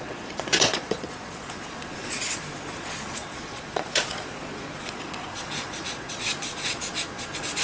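Light handling of a styrofoam craft snowman on a marble tabletop: a sharp knock about a second in and another around four seconds, then soft scratching and rubbing of the foam with small clicks.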